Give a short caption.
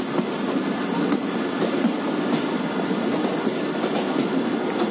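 Indian Railways passenger train running on the track, heard from the coach doorway: a steady rumble of wheels on rail with clickety-clack over the rail joints.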